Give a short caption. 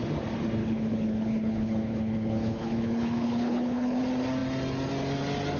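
Race-prepared BMW E46 3 Series engine heard from inside its stripped, caged cabin, accelerating hard on track. Its pitch climbs in each gear and drops at the upshifts, over steady road and wind noise.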